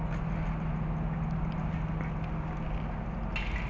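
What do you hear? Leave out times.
Clicks and rattles of a bicycle being handled and wheeled, over a steady low hum.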